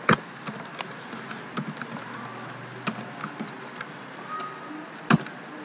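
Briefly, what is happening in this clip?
Typing on a computer keyboard: about eight sharp, irregularly spaced key clicks, some close together, with fainter taps between them.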